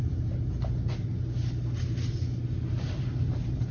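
A steady low hum in a quiet room, with a few faint soft rustles and clicks of Bible pages being turned.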